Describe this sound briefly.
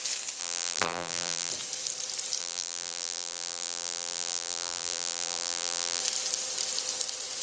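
Sliced shiitake mushrooms frying in hot coconut oil in a pan: a steady high sizzle with fine crackling.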